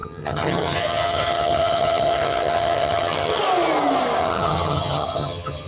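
A small electric motor with a rush of air switches on about half a second in and spins up quickly to a steady whine. After a couple of seconds it is cut off and winds down, its pitch falling over about two seconds.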